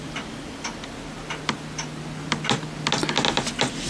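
A comic book in a plastic sleeve being handled and stood upright: scattered light plastic clicks and taps, a sharper one about two-thirds in, and a quick flurry of them near the end.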